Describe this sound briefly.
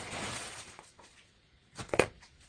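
A bag rustling as it is rummaged through, with books being shifted and set down, giving a few sharp knocks.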